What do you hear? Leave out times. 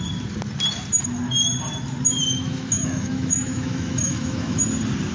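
Street traffic: a motor vehicle's engine running and passing.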